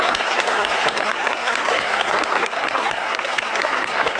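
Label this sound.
applause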